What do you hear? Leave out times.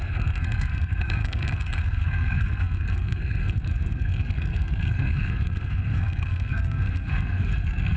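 Wind buffeting the microphone of a handlebar-mounted camera on a moving road bike, mixed with the tyres rolling on asphalt.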